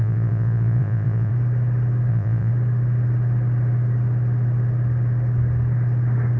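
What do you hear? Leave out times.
A steady low hum with a few faint overtones holds an even level throughout.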